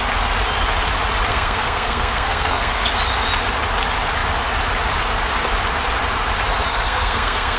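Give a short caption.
Steady rain, an even hiss.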